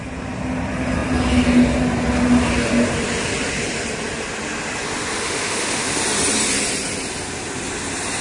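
A Newag Griffin electric locomotive hauling PKP Intercity coaches passes close by. Its steady hum peaks for about three seconds as it goes past, then the wheels of the coaches run on over the rails with a broad, even rushing noise.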